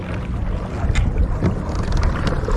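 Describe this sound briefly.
Water rushing along the hull of a small fishing boat under way, with wind noise on the microphone.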